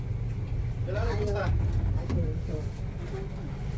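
A steady low hum throughout, with one short spoken word about a second in and a single sharp click a little past the middle.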